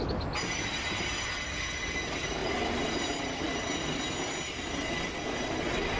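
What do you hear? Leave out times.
Amtrak Cascades passenger train rolling past with a steady rumble.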